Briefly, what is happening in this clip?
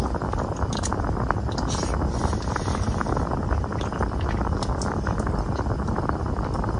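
Steady low rumble heard inside a car cabin, with faint, scattered small clicks and rustles over it.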